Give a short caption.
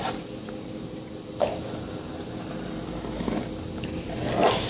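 Scattered light knocks and scrapes of a knife and fingers on a plastic cutting board as fat is trimmed from slices of smoked bacon.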